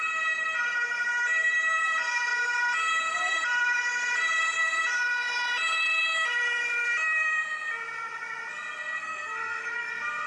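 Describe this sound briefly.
German ambulance's two-tone Martinshorn siren (tatütata) sounding as the vehicle drives past on an emergency run.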